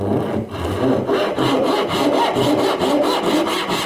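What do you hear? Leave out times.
Handsaw cutting tenon shoulders by hand.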